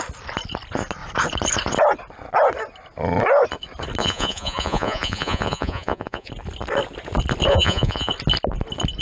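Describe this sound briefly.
Hunting hounds barking repeatedly over rustling and scraping through undergrowth as the dogs run.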